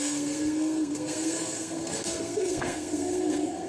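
Paper gift bag and tissue paper rustling as hands dig inside, with a few sharp crinkles a couple of seconds in, over a steady low hum.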